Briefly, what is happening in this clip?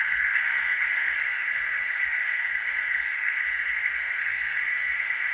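ESU LokSound V5 nano sound decoder in an N gauge Dapol HST power car playing a Paxman Valenta engine recording through a tiny 9 x 25 mm sugar-cube speaker: a steady, high-pitched screaming run with a hissy edge.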